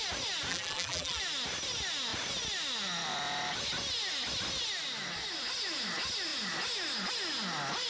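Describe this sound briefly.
Kyosho Inferno GT3 RC car's nitro glow engine being blipped.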